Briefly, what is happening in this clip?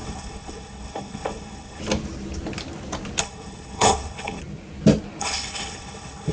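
RAM sticks being pressed into a motherboard's memory slots: a series of sharp plastic clicks and taps as the slot latches snap shut.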